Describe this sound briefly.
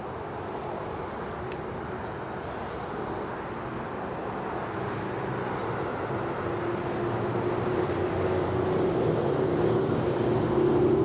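City road traffic.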